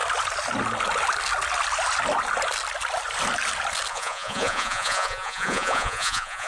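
Many fish splashing and churning the surface of a farm pond as they feed: a continuous wet crackle of small irregular splashes.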